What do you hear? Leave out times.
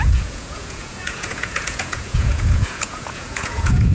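Typing on a computer keyboard, irregular single keystrokes with short pauses.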